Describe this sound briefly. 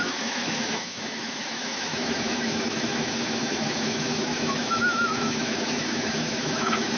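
Steady steam hiss from a Hunslet Austerity 0-6-0 saddle tank locomotive standing in steam, with a few short knocks.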